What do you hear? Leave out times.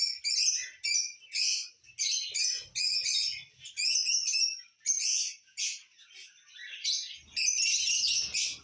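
Lovebirds chirping.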